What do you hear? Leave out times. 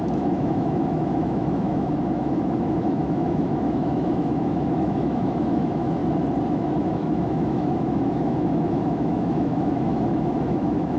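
Steady rushing drone inside the cabin of a Boeing 737-800 in flight: airflow and engine noise heard from a window seat over the wing.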